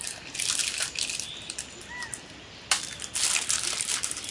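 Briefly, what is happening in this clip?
Hard plastic playset pieces being handled and pressed together: irregular clicks, taps and knocks of plastic parts, with a few longer stretches of rustling.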